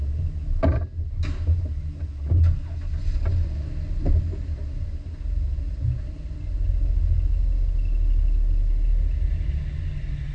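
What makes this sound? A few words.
jeep engine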